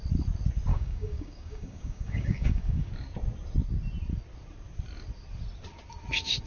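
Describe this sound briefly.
Outdoor farm ambience: a steady high insect shrill, typical of crickets, with uneven low rumble from the handheld phone moving.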